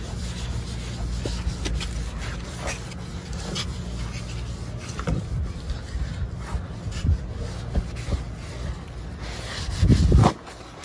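Microfiber towel rubbing over a car's painted plastic bumper, buffing off wax by hand: a steady low scrubbing with small scattered clicks. A short muffled burst of noise comes near the end.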